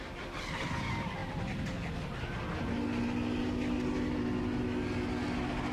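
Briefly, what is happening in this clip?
Car driving on the road.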